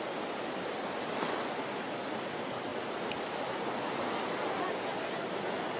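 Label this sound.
lake waves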